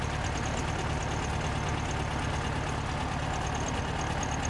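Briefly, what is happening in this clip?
Air-cooled flat-four engine of a 1967 Volkswagen Beetle idling steadily.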